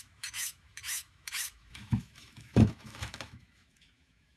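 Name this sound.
hand sanding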